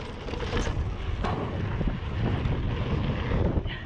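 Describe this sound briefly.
Mountain bike descending a dirt jump trail at speed: wind buffeting the on-board camera's microphone over the rumble of tyres on dry, loose dirt, with several sharp knocks and clatters as the bike hits bumps and lands.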